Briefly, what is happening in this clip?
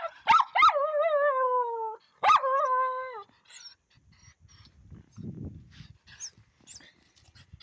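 Chained dog whining and yipping in high, wavering cries, coming in several bouts.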